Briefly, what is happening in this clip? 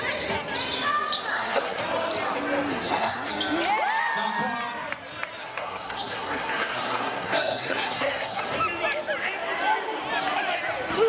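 Live sound of a basketball game in a large gym. A basketball is dribbled on the hardwood court under a continuous mix of crowd and player voices, all echoing in the hall.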